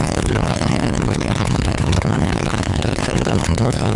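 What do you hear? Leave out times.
WACO open-cockpit biplane in cruise flight: the steady, loud drone of the engine and propeller mixed with wind rushing over the microphone.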